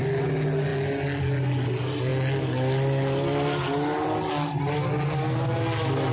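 Engines of several banger-racing 4x4s running and revving as they drive round the track, their pitches rising and falling over one another.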